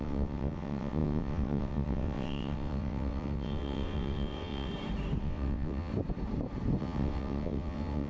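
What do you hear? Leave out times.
Steady low rumble of a vehicle in motion.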